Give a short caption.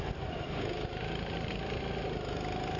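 Go-kart engine running hard on board the kart, its pitch repeatedly rising and falling as the throttle is opened and closed through the corners.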